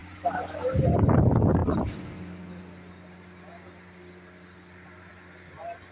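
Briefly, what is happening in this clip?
Air from a running pedestal fan buffeting the phone's microphone.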